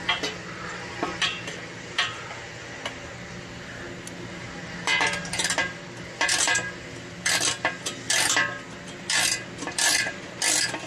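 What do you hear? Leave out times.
Steel work table and its mounting hardware on an electric log splitter clinking and knocking as it is worked into place by hand. A few scattered sharp clicks.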